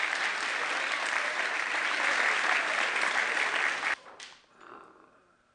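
Crowd applause, a dense patter of clapping that cuts off suddenly about three and a half seconds in.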